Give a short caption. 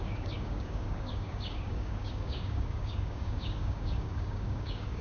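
Small birds chirping in many short, quick calls throughout, over a low steady rumble.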